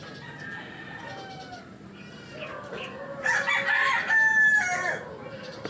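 A rooster crows once, a single long call lasting under two seconds that starts about three seconds in, with fainter calls around it.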